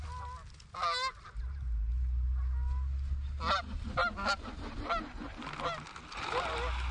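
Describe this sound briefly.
Canada geese honking as a flock circles overhead.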